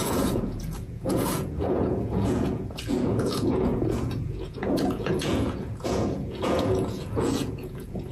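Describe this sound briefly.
Close-miked mukbang eating sounds: chewing and wet lip-smacking of chicken on the bone and rice eaten by hand, in irregular bursts.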